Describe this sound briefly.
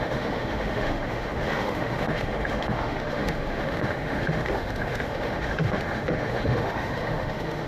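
Wooden spoon stirring sautéed squash and peppers in a stainless steel pot, knocking and scraping against the pot at irregular intervals, over a steady hiss of the vegetables simmering.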